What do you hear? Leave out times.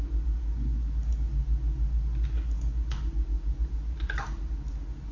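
Computer keyboard keys and mouse buttons clicking irregularly, a few taps at a time, over a steady low hum.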